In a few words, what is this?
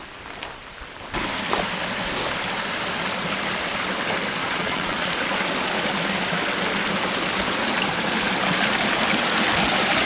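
creek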